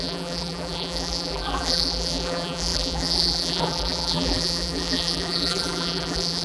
Rue de la Légion dHonneur, Saint-Denis, France - Intersection of R. Legion dhonneur and R. des Boucheries
This recording is one of a series of recording, mapping the changing soundscape around St Denis (Recorded with the on-board microphones of a Tascam DR-40).
25 May 2019, 11:30